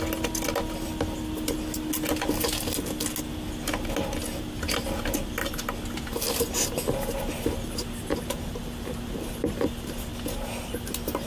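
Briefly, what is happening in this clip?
Plastic Lego bricks being sorted and pressed together by hand: scattered sharp clicks at irregular intervals.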